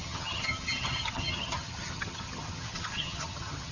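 Eating sounds: scattered smacks and clicks of food being handled and chewed, the sharpest about one and a half seconds in, over a low steady rumble and faint bird chirps.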